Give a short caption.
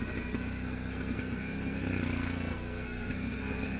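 Can-Am Outlander 1000 XT-P ATV's V-twin engine running on the move, its pitch rising and falling again and again as the throttle is opened and eased.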